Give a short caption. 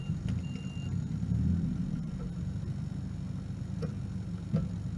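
Kubota R430 articulated loader's diesel engine working hard, rising under load as the grapple lifts and drags a log.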